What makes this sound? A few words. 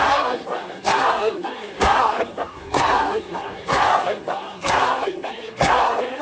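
chest-beating crowd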